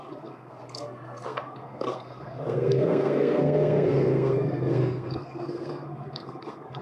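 A motor vehicle's engine passing by, swelling to its loudest around the middle and fading again. Soft chewing clicks from crispy fried potatoes run over it.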